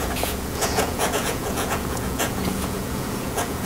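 Fountain pen nib scratching across sketchbook paper in a series of short strokes.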